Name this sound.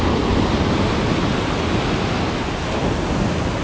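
surf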